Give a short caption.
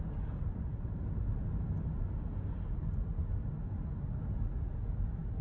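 Steady road noise inside a moving car's cabin: an even low rumble of tyres on pavement and the engine running while driving.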